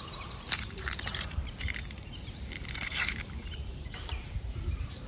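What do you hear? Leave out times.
Birds chirping in short calls over a low background rumble, with a few light clicks from handling at the table.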